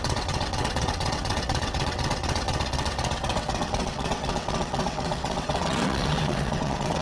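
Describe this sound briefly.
2005 Yamaha Road Star Silverado's air-cooled V-twin idling through aftermarket twin Cobra exhaust pipes, a steady, even pulsing beat.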